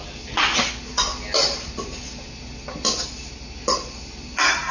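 Scattered clicks and knocks of dishes and utensils being handled on a kitchen counter, with a louder clank of a stainless steel mixing bowl near the end that rings briefly.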